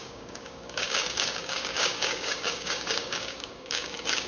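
Small plastic-foil sachet of powdered passion fruit juice mix crinkling in quick, rapid strokes as it is shaken and tapped empty into a blender jar. The crinkling starts about a second in, stops briefly near the four-second mark, and comes back once more near the end.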